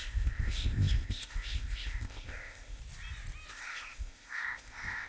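Crows cawing several times in quick runs, mostly in the second half, over low rumbling and rustling as the brinjal plant is handled.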